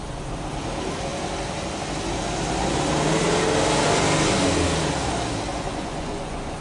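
Subaru Impreza hatchback 15S's flat-four boxer engine, heard from the tailpipe of the stationary car, revved once slowly. The exhaust note climbs in pitch and loudness for about three seconds, peaks about three and a half seconds in, then falls back to idle.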